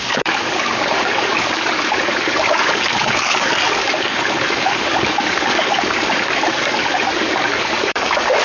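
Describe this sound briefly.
Hand bricklaying with a steel trowel.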